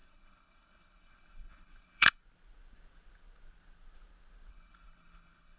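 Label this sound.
camera handling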